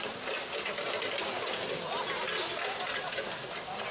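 A trotting harness horse and its sulky passing close by on grass: a quick, irregular run of clicks and knocks from hooves and harness, with spectators talking in the background.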